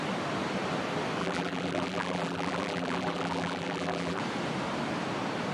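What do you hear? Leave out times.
Heavy flow of water pouring over the Croton Dam spillway: a steady, unbroken rush of falling water.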